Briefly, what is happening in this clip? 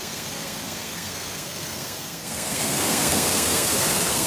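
Waterfall tumbling over boulders.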